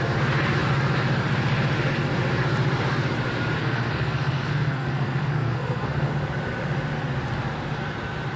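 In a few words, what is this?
locomotive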